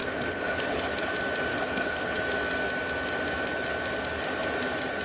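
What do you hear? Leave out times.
Vevor 5 kW diesel heater running steadily.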